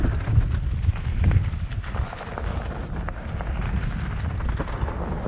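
Wind rushing over the microphone of a downhill mountain bike rider, with tyres rumbling on a dirt trail. Scattered short clicks and knocks from the bike rattling over bumps come through the rush.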